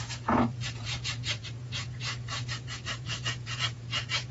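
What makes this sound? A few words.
paintbrush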